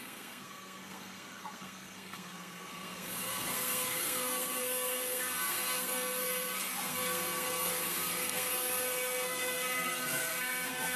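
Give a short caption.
CNC router spindle at 20,000 rpm milling 2 mm FR4 glass-fibre board with a 2 mm diamond-cut carbide cutter, with the dust extraction vacuum running: a steady whine over a loud hiss.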